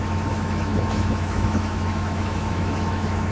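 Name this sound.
background hum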